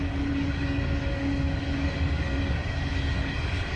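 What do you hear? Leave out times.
Coal hopper wagons of a freight train rolling past: a steady rumble of steel wheels on the rail, with thin, steady high-pitched ringing from the wheels and rails over it.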